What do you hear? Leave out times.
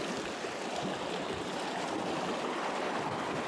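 Small sea waves washing and splashing around shoreline rocks, a steady surf noise.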